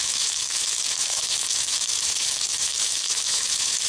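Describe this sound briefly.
Asparagus spears and melted cheese sizzling and spitting on a hot grill pan, a steady high hiss.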